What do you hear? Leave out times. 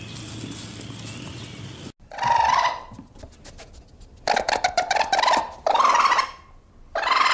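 Animal cries.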